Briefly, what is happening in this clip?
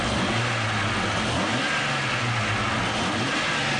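Jeep 4.0L inline-six engine idling.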